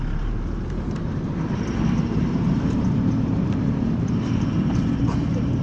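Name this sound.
vehicle engine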